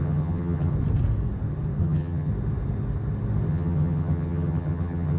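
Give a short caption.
Steady road and engine rumble of a moving car, heard from inside the cabin.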